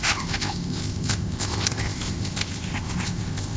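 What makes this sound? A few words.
puppy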